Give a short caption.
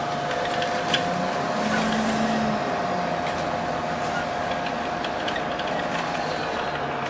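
Interior of an Alexander Dennis Enviro400 Hybrid (E40H) double-decker bus under way: a steady high whine from the drive over road noise.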